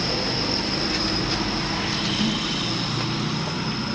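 A vehicle engine running steadily with a low hum, under a thin, steady high-pitched whine.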